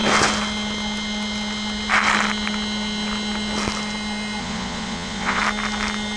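Stepper motor driving a benchtop linear stage's X axis at a steady rapid of 35 inches a minute: a steady single-tone hum, running smoothly without stalling. A few short scratchy noises and one sharp click sound over it.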